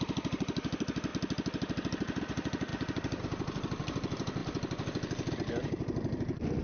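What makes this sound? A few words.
go-kart engine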